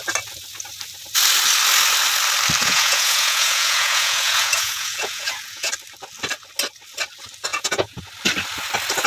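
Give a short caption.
Chopped garlic, onion, green chillies and taro leaves frying in oil in a wok, with a spatula scraping and tapping against the pan.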